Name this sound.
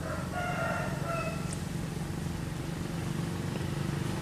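rooster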